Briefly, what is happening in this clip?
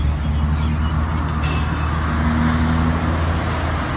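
Steady low rumble of a motor vehicle engine running close by, mixed with road traffic noise.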